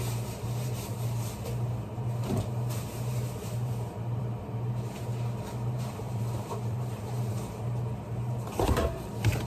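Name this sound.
kitchen machinery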